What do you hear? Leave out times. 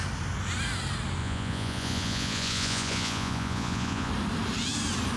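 FPV racing quadcopter's motors buzzing, the pitch rising and falling with the throttle, with several short harsh bursts as it punches the throttle or passes close.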